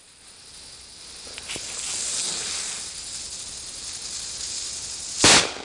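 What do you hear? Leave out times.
ACAB polenböller firecracker (1.9 g net explosive content per piece).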